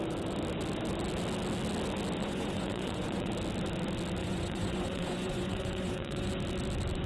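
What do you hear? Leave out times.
Quadcopter's electric motors and propellers buzzing in flight, heard close up. It is a steady multi-tone drone over rushing air noise, and the pitch drifts slightly as the throttle changes.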